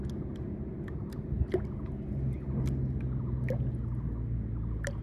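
Shallow water sloshing and lapping around a floating plastic bottle trap as it bobs and tips, with a few small splashes and drip-like plinks over a low, steady hum.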